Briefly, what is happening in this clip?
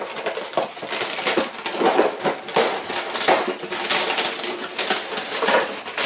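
A cardboard cereal box opened and its plastic liner bag pulled apart.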